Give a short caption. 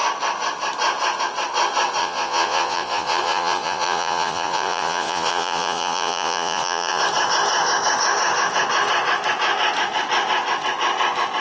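Sound decoder in a Hornby Q1 model steam locomotive playing a Q1 steam sound through the model's small speaker: quick, even exhaust chuffs of an engine working a freight train. It grows louder as the locomotive draws near and passes.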